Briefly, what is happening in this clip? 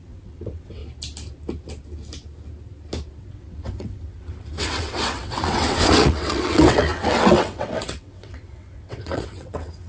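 Contents of a cardboard box being handled and its paper packing rustled by hand: a few faint clicks and taps.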